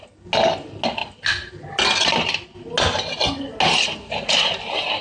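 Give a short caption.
Cutlery clinking and scraping against a dish in a quick, irregular series of strikes, as a marinade is mixed.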